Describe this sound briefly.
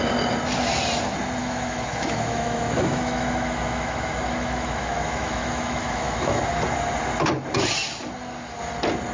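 John Deere 1270G wheeled harvester running, its diesel engine and hydraulics giving a steady drone as the crane boom and harvester head are worked. Several short bursts of hissing come through.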